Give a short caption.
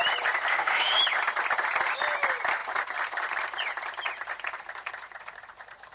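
Audience applauding.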